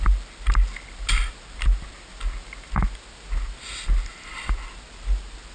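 A hiker's footsteps, each stride jolting the worn camera into a dull thump a little under twice a second, with sharp clicks on some steps, the sharpest just before the middle.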